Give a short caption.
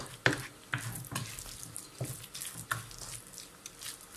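Wooden spoon stirring a thick, wet sweet potato and almond filling in a glass bowl: irregular squelching and scraping, with sharp taps of the spoon against the glass.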